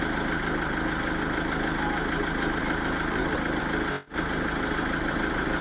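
Steady hum of an idling engine that cuts out briefly a little over four seconds in.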